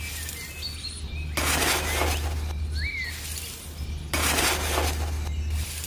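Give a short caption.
Outdoor ambience.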